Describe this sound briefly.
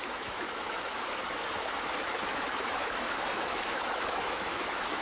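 Running water, a steady rushing sound like a stream or fountain.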